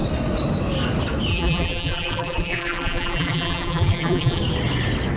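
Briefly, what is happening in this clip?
Electric go-kart at speed, its motor whine rising and falling with the throttle over a steady low rumble. Tyres squeal in bursts through the corners, four or so times.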